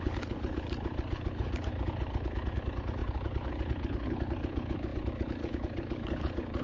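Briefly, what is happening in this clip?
KTM 300 XC two-stroke single-cylinder dirt bike engine running at low, fairly steady revs while riding a trail.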